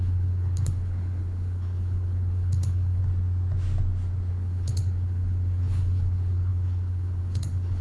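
Scattered single clicks of a computer mouse and keyboard, about seven over several seconds, over a steady low electrical hum.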